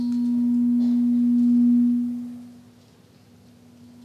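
Feedback from a handheld microphone through a PA system: a steady low tone that swells, fades out about two and a half seconds in, and starts building again near the end. It comes from the mic held close to the body and stops when the mic is pulled away.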